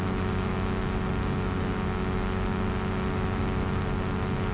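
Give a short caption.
Quicksilver Sport 2S ultralight aircraft's engine and propeller running steadily at constant power, an even, unchanging drone.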